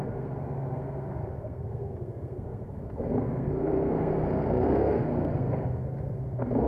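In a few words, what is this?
ATV engine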